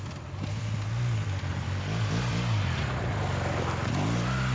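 BMW R1200 GS Adventure's boxer-twin engine riding up a dirt track, revving up and dropping back twice as the throttle is worked, getting louder as the bike approaches.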